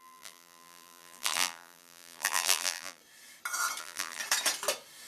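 Metal bowls and plates clattering as they are handled and stacked on a counter. A clink at the start leaves a ringing tone for about a second and a half, followed by three bursts of clattering.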